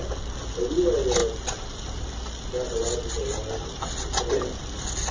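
Small scissors trimming excess fabric from the edge of a glued wooden cutout: a few scattered, sharp, light snips.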